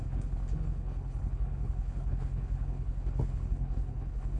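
Chevrolet Corvette Stingray's 6.2-litre V8 idling steadily with the car at a standstill, heard from inside the cabin, with a fast, even pulse.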